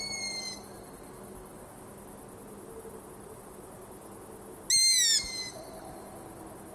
Long-eared Owl in town's park.
8 August, ~23:00